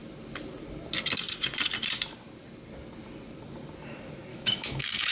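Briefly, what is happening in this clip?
Light metallic clicks and clinks from the sheet-metal internal frame of a mini desktop computer as it is handled and lined up over the board, in three short bursts of quick rattling clicks.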